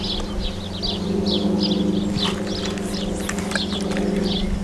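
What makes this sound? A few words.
bird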